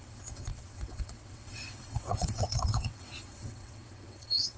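Typing on a computer keyboard: a quick run of keystrokes about two seconds in, with a few scattered clicks before and after.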